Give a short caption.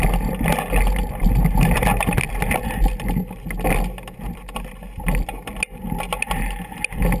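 Wind buffeting an action camera's microphone together with the rattle and jolting of a mountain bike rolling down a rocky dirt track.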